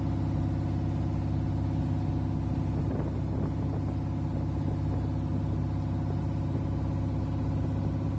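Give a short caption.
Motor outrigger boat (bangka) engine running steadily at cruising speed, an even drone with no change in pitch.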